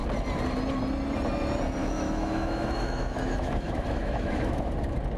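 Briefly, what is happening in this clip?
V8 engine of an off-road racing 4x4 heard from inside the cab at speed on a gravel track, its note rising in pitch several times as the car accelerates. Under it runs a constant loud rumble of tyres on gravel and rattling bodywork.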